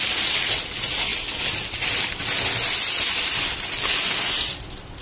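Crinkling and rustling handling noise in several uneven bursts, dying away near the end.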